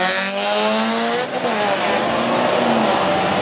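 Drag race car engine accelerating hard, its pitch climbing for about a second and a half, dropping at a gear change, then climbing again.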